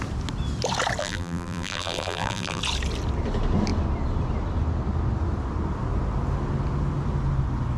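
Small splashes in the creek water, one about half a second in and a longer, stronger one around one and a half to two and a half seconds in, as a small sunfish held over the water is let go back into the creek. A low steady hum runs underneath in the second half.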